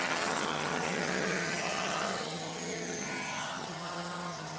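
Two small single-cylinder CG-class race motorcycles running hard through a curve. Their engine note dips briefly near the start, then holds high and steady as they power out of the bend.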